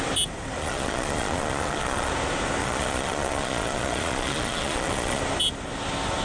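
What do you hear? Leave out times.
Yamaha R15 V4's single-cylinder engine pulling away under acceleration.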